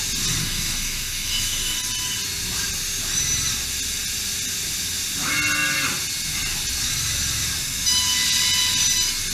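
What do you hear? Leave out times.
DMG Mori DMU 65 monoBLOCK five-axis CNC machining center milling an aluminum block under flood coolant: steady cutting noise with coolant spray hiss and a high cutting tone that comes and goes.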